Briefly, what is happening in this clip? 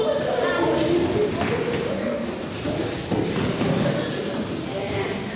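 Many children's voices and calls echoing in a large gym hall, with scattered thuds of feet and bodies on the tatami mats as they strain and pull in pairs.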